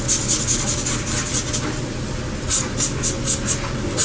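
Spectrum Noir alcohol marker tip scratching on coloring-book paper in quick, short strokes. The strokes come in two runs with a pause of about a second between them, and one more stroke near the end.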